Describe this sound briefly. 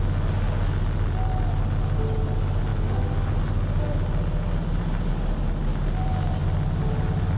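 Boat engine running steadily under way, a low, even drone.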